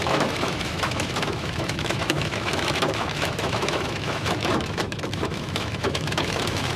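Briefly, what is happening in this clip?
Heavy rain pelting the vehicle's roof and windshield, heard from inside the cabin: a steady dense patter of many fine drop impacts.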